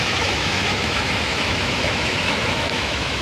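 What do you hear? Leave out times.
Steady rushing hiss of water splashing from a fountain's jets, with no breaks.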